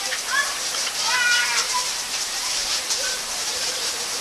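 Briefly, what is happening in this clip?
A domestic cat meowing faintly.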